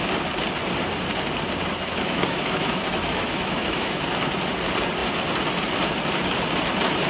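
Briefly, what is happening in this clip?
Steady rain falling on a car's roof and windshield, heard from inside the cabin as an even, dense patter.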